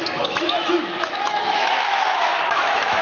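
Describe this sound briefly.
Live game sound from a basketball court: a ball dribbling on the hardwood floor amid indistinct voices in a large arena, switching abruptly several times as the footage jumps between plays.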